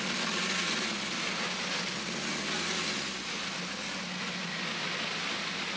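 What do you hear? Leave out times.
Car engines idling in a line of slow street traffic.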